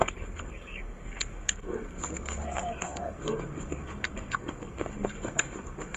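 Close-up eating sounds of someone chewing rice and fatty pork: irregular wet clicks and smacks of the mouth, several a second. A brief low wavering sound is heard about midway.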